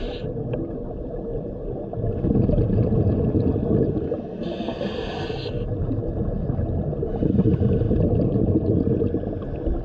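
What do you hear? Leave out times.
A scuba diver breathing through a regulator underwater.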